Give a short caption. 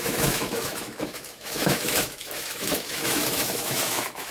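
Packaging crinkling and rustling as a reel box is taken out and handled.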